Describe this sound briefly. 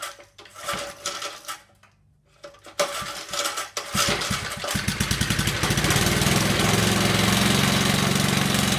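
Small Briggs & Stratton 2 hp horizontal-shaft engine with points ignition, pulled on its recoil starter. A few short pulls.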